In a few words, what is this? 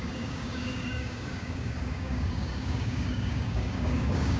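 freight train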